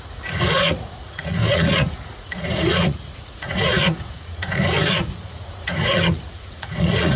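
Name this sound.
file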